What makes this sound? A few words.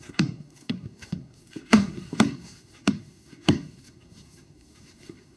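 dough kneading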